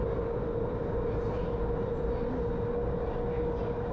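Metro train running at steady speed, heard from inside the carriage: a continuous rumble of wheels and running noise with a steady hum throughout.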